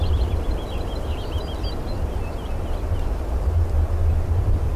IJkbasis Loenermark - Low Pressure at IJkbasis
Simultaneous geophone and M-S recording on a windy day. The IJkbasis was built in the 1950's
as a triangulation point. The location was chosen because of the stability of the ground. WLD 2021